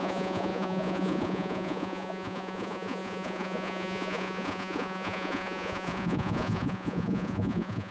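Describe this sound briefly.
Steady rush of a swollen, muddy river flowing fast.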